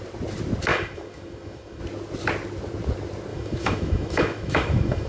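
Cleaver chopping a root vegetable on a thick wooden chopping block: about six sharp knocks at uneven spacing, the loudest about half a second in.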